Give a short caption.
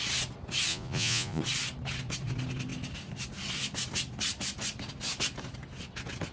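A microfiber cloth rubbed in quick strokes over a vinyl wrap on a truck hood.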